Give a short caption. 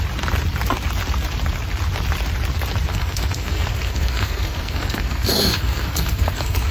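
Steady rain falling on a tarp overhead, with the crackle of a small wood fire in a folding steel stove. Three short, louder sounds stand out.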